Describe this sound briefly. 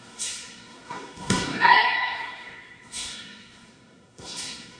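Two martial artists performing a Tang Soo Do form together.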